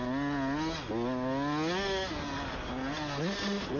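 Motocross dirt bike engine under hard acceleration: its pitch climbs, drops sharply at a gear shift about a second in and climbs again, then falls off after about two seconds as the throttle is backed off, with short throttle blips near the end.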